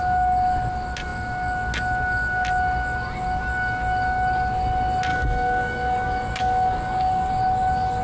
Late summer, 10:00 A.M. on the first Wednesday of the month. Slowly walking past St. Benedict's Elementary between 2nd and 4th. Kids playing as the last tornado siren test of the season goes off at 00:47. as the siren begins, a big empty-sounding truck or school bus goes by. At one point a kid yells tornado. Kids scream. At 02:51 as the siren makes a particularly loud sweep a teacher blows a whistle. Probably means recess is over. My long fiberglass NFB white cane hits various things, the sidewalk, a chain-link fence, light posts, leaves, and the curb at the beginning when I walk on soft ground between 2nd and 3rd where there is no sidewalk. Other traffic along brick streets can be occasionally heard. My mic jostles a bit when I quickly cross 3rd. I end the file a bit before I cross 4th. Recorded with Zoom IQ7 with IPhone SE2020 & Voice Memos, then edited from larger MP4 with Goldwave on the PC.